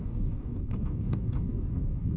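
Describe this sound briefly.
Steady low roar of an airliner cabin, with a baby crying now and then over it: a few short wails that rise and fall in pitch.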